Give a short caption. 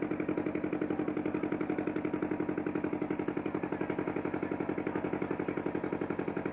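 Motorboat engine running steadily at an even speed, with a fast regular beat.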